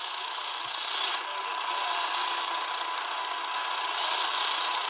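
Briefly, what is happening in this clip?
Medium wave AM static hiss from the C.Crane CC Skywave SSB portable radio's speaker, tuned to a weak distant station near the bottom of the band, with a steady whistle tone running through it.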